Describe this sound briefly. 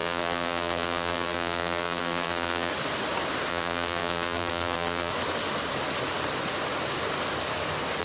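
Steady hiss of rain falling on wet pavement and mud.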